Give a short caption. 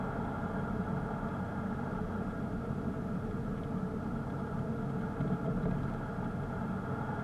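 Car engine and road noise from a car driving along, heard from inside: a steady drone whose low hum fades and returns.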